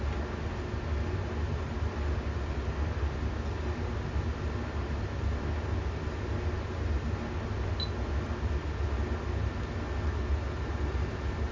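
Steady low electrical hum of running bench test equipment, with faint steady higher tones and one tiny tick about 8 s in.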